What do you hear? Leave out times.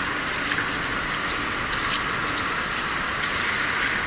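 Small birds chirping over the water.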